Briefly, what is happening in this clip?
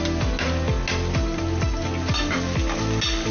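Sliced onions and green chillies sizzling in hot oil in a pressure cooker, stirred with a metal spoon that scrapes and clicks against the pot at irregular moments.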